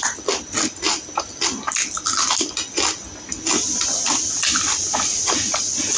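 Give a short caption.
Crunchy bites into a raw green chilli and chewing.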